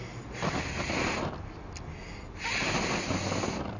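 A person blowing gently at the flame of a wax-and-cotton-wool firelighter in a tea-light tin: two breaths of about a second each, about a second apart, a rush of air like a gust of wind.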